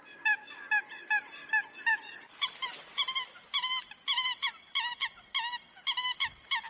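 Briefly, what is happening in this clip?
Eurasian coots calling.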